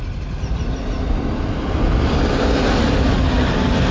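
Four-wheel-drive vehicle approaching on a dirt road, its engine and tyre noise growing steadily louder.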